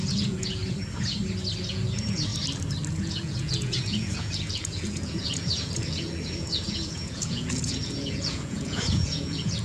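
Many small birds chirping continuously in quick, short, downward-sweeping notes, over a low steady hum, with one bump about nine seconds in.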